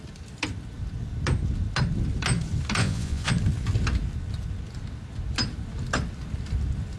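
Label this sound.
knocks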